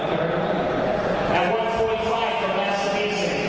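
A man speaking over a public-address system, echoing in a large hall; the words are not clear.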